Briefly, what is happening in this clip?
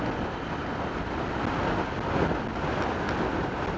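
Wind buffeting the microphone of a camera mounted on a moving motorcycle, a steady rushing noise, with the motorcycle's engine running underneath.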